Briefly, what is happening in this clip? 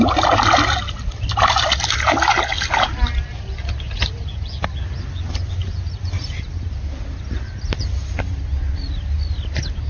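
Hooked piranha splashing and thrashing at the water's surface as it is reeled in.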